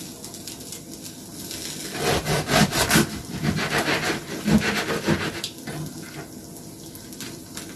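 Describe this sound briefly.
Serrated bread knife sawing through a toasted, pressed chapata sandwich on a cutting board.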